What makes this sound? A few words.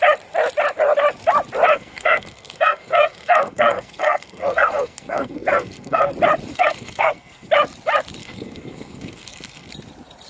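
dog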